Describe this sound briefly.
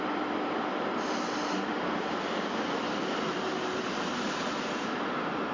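Twilight Express sleeper train, hauled by an EF81 electric locomotive, running in along a station platform: a steady rumble of wheels and running gear as the cars go past.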